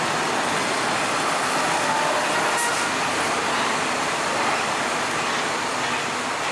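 Steady traffic noise at a railroad crossing: the last cars of a double-stack freight train rolling past, then a semi truck and cars crossing the tracks. The sound fades down near the end.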